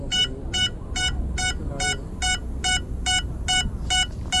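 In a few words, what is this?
drone buzzer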